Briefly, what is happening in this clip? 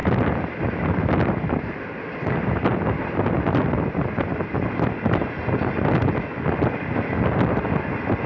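Wind buffeting the microphone at the open window of a moving passenger train, over the steady running noise of the coaches on the track. The loudness rises and falls unevenly, with a few short dips.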